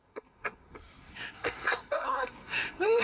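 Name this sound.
dominoes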